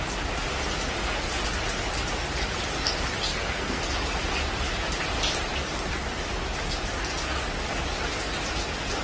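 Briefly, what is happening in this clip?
Steady rain falling on dense leafy trees, an even hiss of drops pattering on the leaves.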